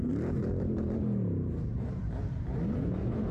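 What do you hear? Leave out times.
Car engines on a slow cruise: a steady low engine rumble.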